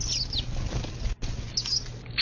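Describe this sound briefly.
A flock of house sparrows chirping at a feeder, with many short, high chirps.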